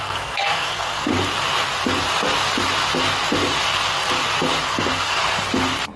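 Shredded chicken and onion sizzling in a frying pan while a spatula stirs them, knocking against the pan about three times a second from about a second in. The sound cuts off sharply near the end.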